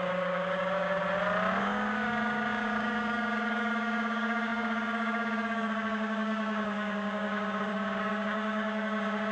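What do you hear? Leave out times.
Homebuilt FPV quadcopter's four brushless motors (T-Motor Velox 2306, 2400 kV, on a 4S battery) whining steadily in flight.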